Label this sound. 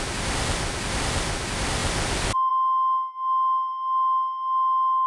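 TV static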